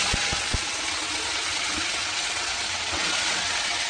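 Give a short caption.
Halved crab pieces frying in hot oil in a wok, a steady sizzling hiss with a few sharp clicks now and then as pieces go in and are moved about.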